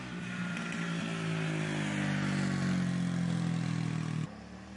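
Pit bike engine running as the bike rides past, growing louder and easing slightly in pitch, then dropping off suddenly to a quieter drone about four and a half seconds in.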